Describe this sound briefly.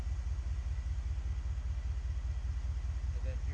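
A 2014 Ford SVT Raptor's 6.2-litre V8 idling with a steady low rumble.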